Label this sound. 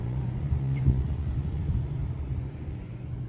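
SUV engine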